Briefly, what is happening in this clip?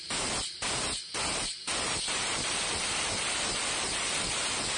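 Powered hydraulic pump driving truck bottle jacks, running with a loud hissing rush and a rapid pulse of pump strokes.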